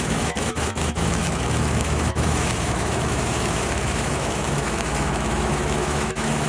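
Standard Fireworks Ghosa fountain, a ground firework, burning with a steady loud hiss of spraying sparks.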